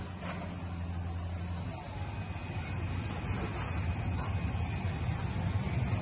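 Small fire truck's engine and pump running steadily while pumping water through a hose. Near the end a siren starts to rise.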